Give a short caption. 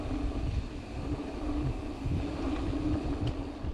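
Mountain bike being ridden fast over a dirt singletrack: tyre rumble and wind on the microphone.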